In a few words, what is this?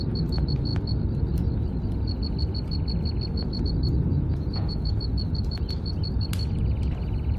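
insect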